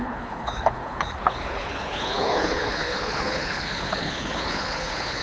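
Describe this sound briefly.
Small racing quadcopter drone: a few short beeps and clicks.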